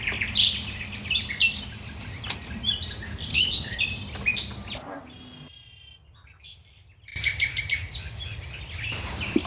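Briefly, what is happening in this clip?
Small birds chirping and singing in a busy chorus of quick, high notes. It comes in two stretches that start and stop abruptly.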